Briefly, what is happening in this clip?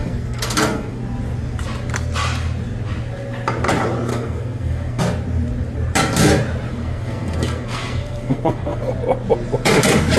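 Stainless steel serving tongs and steam-table pans and lids clinking and clanking as crab legs are picked from a buffet tray.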